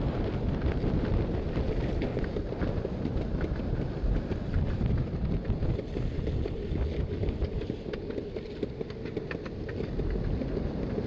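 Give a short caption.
Wind buffeting the microphone over the steady rumble of longboard wheels rolling on an asphalt path.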